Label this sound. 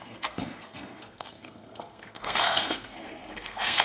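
chopsticks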